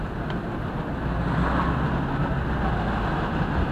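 Steady traffic and road noise heard from inside a moving car, swelling slightly about a second in.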